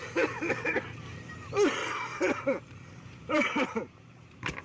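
A man making wordless pained vocal sounds in three short bursts, the pitch bending up and down, over a steady low hum. There is a sharp tap near the end.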